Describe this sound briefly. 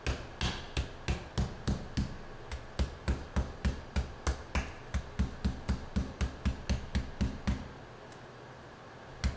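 Metal meat mallet pounding raw chicken breasts flat through plastic wrap on a plastic cutting board.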